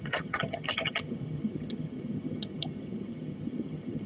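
Computer keyboard typing: a quick run of about ten keystrokes in the first second or so, then two pairs of fainter clicks a couple of seconds apart, typical of a mouse button clicking a search button.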